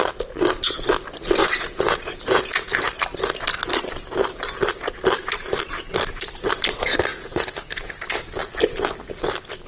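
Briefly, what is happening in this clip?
A person chewing crisp bamboo shoot tips: a continuous run of rapid, crackly crunches.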